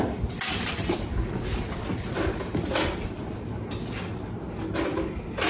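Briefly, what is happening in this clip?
Scattered light knocks and shuffling from children moving about on a concrete garage floor.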